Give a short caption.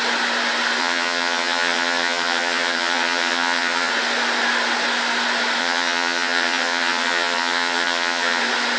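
Steady hiss with a constant low hum from a running indoor fan, unchanging throughout.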